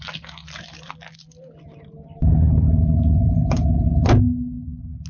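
A car tyre rolls over and crushes a white foam food container and green plastic, giving a run of small crackles and crunches. Then, over the car's low engine rumble, the tyre crushes a small light-up plastic toy with two sharp cracks, the second the loudest.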